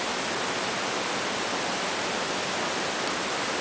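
Steady hiss with a faint, high-pitched steady whine: a joule ringer lamp ringing as its single-transistor oscillator drives the ferrite-yoke transformer to light a CFL bulb.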